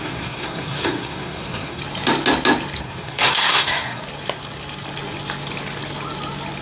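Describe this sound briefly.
Fish pieces frying in oily masala in an earthenware clay pot, a steady sizzle. A metal spoon knocks and scrapes against the pot.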